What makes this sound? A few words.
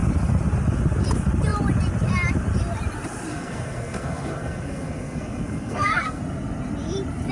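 car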